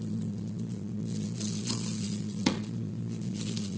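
Red onions being peeled with a small knife: dry, papery skins crackling and tearing, with a sharp knife tap about two-thirds of the way through. A steady low hum runs underneath.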